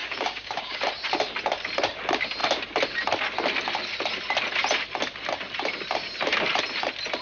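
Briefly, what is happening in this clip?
Horse-drawn carriage going by: a horse's hooves clip-clopping in a quick, even rhythm, with the carriage wheels rolling.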